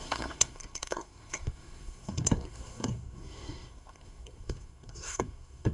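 Irregular small clicks and knocks of fishing tackle being handled close by while a hook is baited by hand.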